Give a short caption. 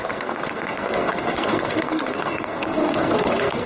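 Audience clapping and cheering, a dense run of uneven hand claps.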